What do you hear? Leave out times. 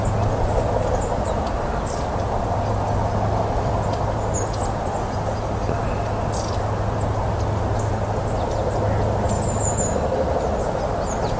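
Long-tailed tits giving brief, thin, high-pitched calls at irregular intervals, over a steady low rumble of background noise.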